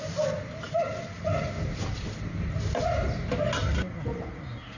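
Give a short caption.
Sapodillas being picked over and dropped into a plastic bag: scattered clicks, knocks and plastic rustles.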